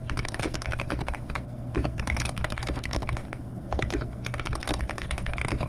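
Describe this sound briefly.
Fast typing on a mechanical keyboard fitted with HK Gaming PBT keycaps: a dense, even clatter of keystrokes with a few brief pauses.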